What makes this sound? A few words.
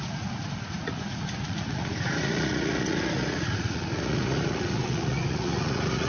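engine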